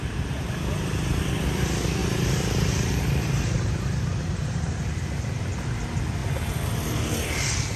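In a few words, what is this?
ambient noise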